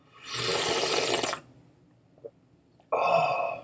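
A person slurping hot coffee from a mug: one long noisy slurp about half a second in, then a second, shorter breathy slurp or exhale near the end.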